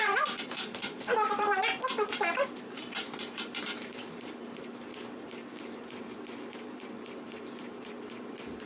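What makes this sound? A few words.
scissors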